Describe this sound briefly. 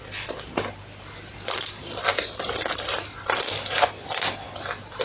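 Slime being kneaded and pressed by hand on a wooden tabletop, making sticky popping and crackling sounds as fingers push into it and pull away.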